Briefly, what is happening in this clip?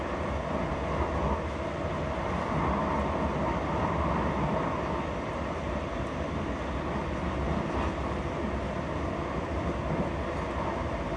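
Cabin noise of a Siemens light rail car running between stations: a steady rumble of wheels on track.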